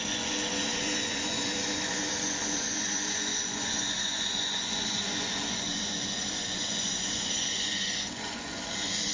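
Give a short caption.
Bandsaw running and cutting curved shapes out of a wooden board: a steady motor hum under the hiss of the blade in the wood.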